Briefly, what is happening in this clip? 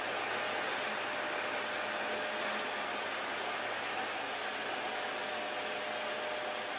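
Bissell TurboClean PowerBrush Pet compact carpet cleaner running steadily, a constant motor and suction drone with a faint high whistle, as it cleans a stained rug.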